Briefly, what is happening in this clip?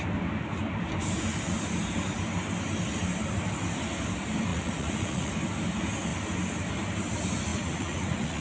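Gravity-feed compressed-air spray gun hissing steadily as clear coat is sprayed onto a car body, over a constant low rumble.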